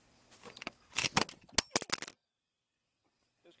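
A quick run of loud, sharp knocks and clattering close to the microphone, typical of the camera being picked up and bumped. The sound then cuts out entirely for about a second before faint sound returns near the end.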